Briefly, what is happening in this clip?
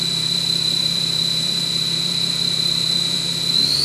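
CNC vertical machining centre spindle running with a steady high whine over a low hum.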